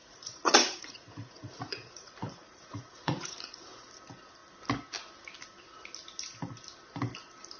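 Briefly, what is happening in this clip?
Close-up wet eating sounds of egusi soup and pounded yam fufu eaten by hand: chewing, lip smacks and finger licking, with squelches from fingers working the fufu in the soup.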